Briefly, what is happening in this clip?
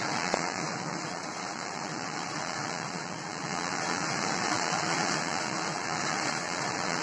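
Heavy rain pouring down in a steady, dense hiss during a storm, swelling louder now and then.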